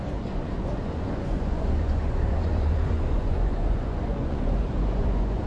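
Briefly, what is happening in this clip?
Steady outdoor rush with wind buffeting the microphone.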